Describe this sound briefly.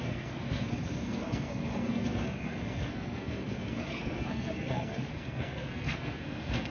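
Indian Railways LHB passenger coaches rolling past: a steady rumble of steel wheels on the rails, with irregular clicks and clacks as the wheels cross rail joints.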